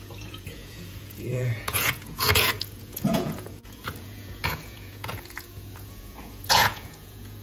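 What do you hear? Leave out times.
Wooden spoon stirring and mixing a thick, mashed eggplant stew in a bowl, a steady wet squelching scrape.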